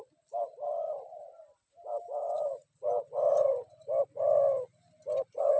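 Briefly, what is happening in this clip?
Spotted dove (cu gáy) cooing.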